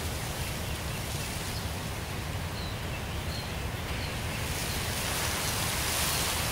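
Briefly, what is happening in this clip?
Steady outdoor forest ambience.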